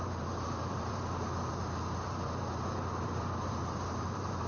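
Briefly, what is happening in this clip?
Steady, loud machinery din with a constant low hum and an even hiss above it.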